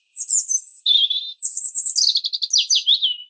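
A songbird singing one phrase, starting about half a second in: high chirps, a brief lower note, then a quick run of notes falling in pitch to a final slur.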